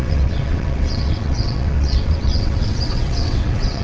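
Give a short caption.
Steady low rumble of a vehicle under way.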